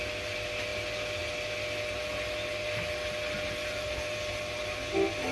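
Self-service K9000 dog wash machine running: a steady hiss of water from the spray hose over a constant motor hum.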